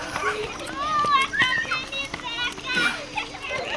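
Children's voices in the background, chattering and calling out over one another, with a few faint clicks and a low steady hum underneath.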